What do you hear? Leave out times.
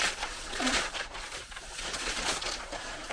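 Plastic bubble mailer crinkling and rustling as it is slit open with a knife and a boxed kit is slid out of it.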